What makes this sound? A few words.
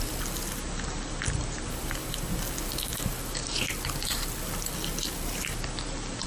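spoon and bowl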